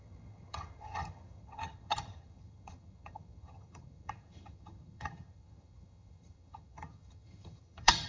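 Scattered light metallic clicks and clinks as a spanner-type clutch holder is worked onto the clutch bell of a scooter's CVT, with one sharp clack near the end.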